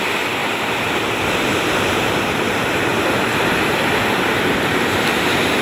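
Ocean surf breaking on the beach, a steady rushing wash with no let-up.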